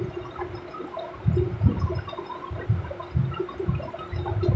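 Crumb-coated bread rolls deep-frying in a steel kadai of hot oil: the oil bubbles with scattered small pops over irregular low rumbling thuds, with a faint steady hum beneath.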